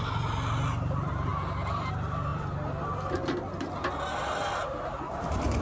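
A flock of laying hens clucking, with a few sharp clicks around the middle.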